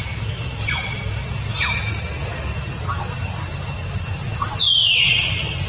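Short high calls that fall in pitch, about one a second, then a louder, longer falling call near the end, over a steady low rumble.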